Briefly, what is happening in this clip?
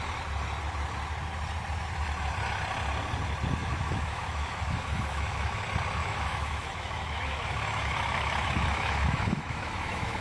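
Truck engine running steadily with a low drone.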